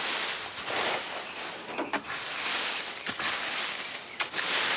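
A long-handled fork raking and flinging bone-dry wood chips, leaves and old chicken bedding: a dry rustling scrape in repeated strokes about once a second, with a few sharp clicks as the tines knock on wood.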